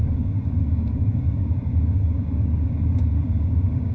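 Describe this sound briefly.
Steady low cabin rumble of a Southwest Boeing 737-800 in flight on descent, its CFM56-7B engines and the airflow heard inside the passenger cabin at a window seat.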